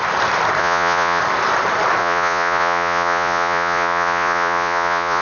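An audience applauding, a dense, steady clapping that breaks out at once and holds without a break.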